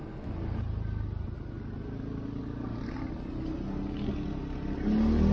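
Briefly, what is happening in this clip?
CF-Moto 450 ATV engine running under changing throttle.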